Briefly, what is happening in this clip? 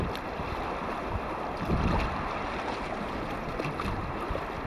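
Steady rush of river whitewater around a kayak.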